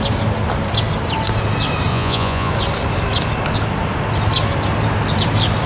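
A small bird chirping over and over: short, high chirps that fall in pitch, about two a second, over a steady low hum.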